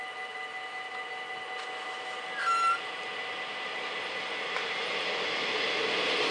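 Mechanical bells of a Dutch AHOB level crossing ringing steadily, while an approaching NS DDZ double-deck electric train makes a rushing noise that grows louder toward the end. A short, loud high beep sounds about two and a half seconds in.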